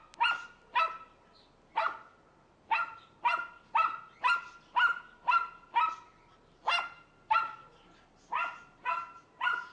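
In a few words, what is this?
dog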